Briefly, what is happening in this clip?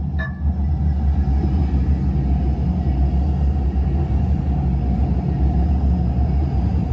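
Calgary C-Train light rail train approaching and passing close by: a low rumble that builds.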